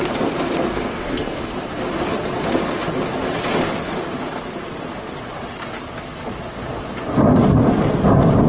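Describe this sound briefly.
Heavy thunderstorm rain pouring steadily.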